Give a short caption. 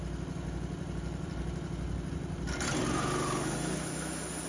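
Portable band sawmill running: a steady engine drone with a low, even pulse as the band blade saws through a hemlock cant.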